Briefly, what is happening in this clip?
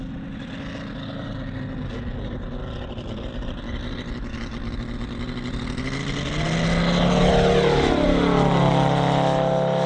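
Five-cylinder Valach VM-250 R5 radial engine of a half-scale model biplane running at high power as the plane climbs out and flies past close by.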